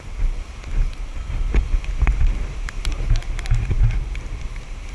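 Gusty storm wind buffeting the microphone in an uneven low rumble, with scattered light ticks.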